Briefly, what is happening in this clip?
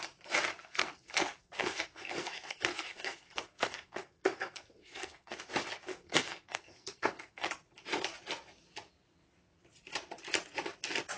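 A sheet of paper crinkling and rustling in quick, irregular bursts as a cat paws and scratches at it.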